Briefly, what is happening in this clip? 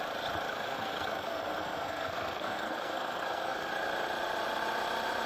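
Rental go-kart's engine running hard on track, its revs rising and falling with the throttle through the corners and straights.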